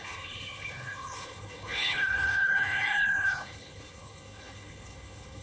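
A kitten meowing twice in long, high calls. The first call rises and slowly falls, and the second, about two seconds in, is louder and held steady.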